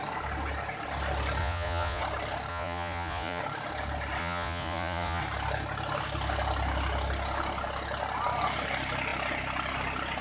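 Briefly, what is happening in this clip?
Mahindra paddy thresher running steadily with the engine that drives it: a continuous mechanical noise with a low, uneven rumble underneath.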